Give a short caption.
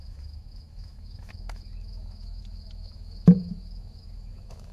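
Insects trilling steadily in one high, finely pulsed tone over a low outdoor rumble.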